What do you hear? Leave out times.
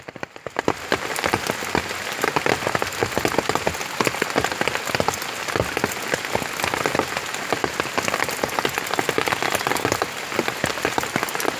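Rain falling on broad wet leaves and a shallow puddle.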